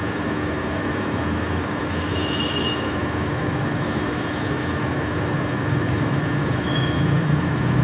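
Crickets trilling without a break, a steady high-pitched ring with a slight pulse, with a low rumble growing in the second half.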